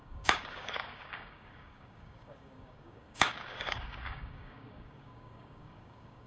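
Two blank-pistol shots about three seconds apart, each followed by a few fainter echoes: the gunfire test fired during the Schutzhund obedience heeling exercise, where the German shepherd must stay steady at heel.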